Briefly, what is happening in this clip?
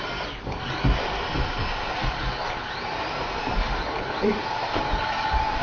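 Radio-controlled toy tank's small electric drive motors whirring steadily as it drives across the floor, with scattered low knocks.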